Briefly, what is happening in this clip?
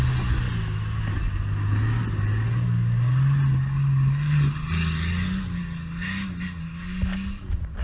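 A 4x4's engine working at low revs up a steep rocky track.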